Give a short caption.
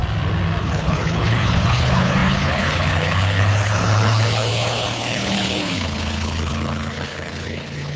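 Vintage gasser drag car engine at full throttle down the strip. Its note climbs as it accelerates.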